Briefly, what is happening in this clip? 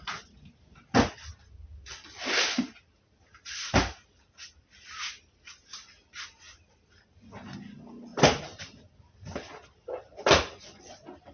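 Cardboard boxes of stock being handled and set down.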